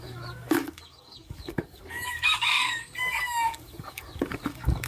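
A bantam rooster crowing once, a call of about a second and a half in the middle that drops in pitch at its end. A sharp knock, the loudest sound here, comes just before, under a second in.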